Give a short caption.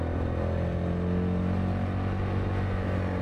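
ATV engine running while being ridden.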